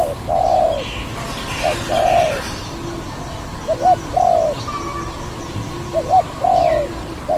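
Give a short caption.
A dove cooing: short low coos repeated all through, often two or three close together. Faint high chirps of other small birds come in now and then.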